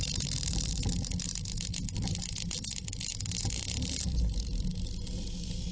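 Motor scooter engine running under heavy wind rush and buffeting on the onboard microphone. About four seconds in, the wind noise cuts away as the scooter slows, leaving the engine's low steady note.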